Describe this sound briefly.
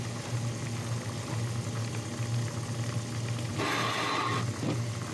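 Meatballs simmering in liquid in an uncovered nonstick pan, with bubbling that comes in short noisy spells over a steady low hum.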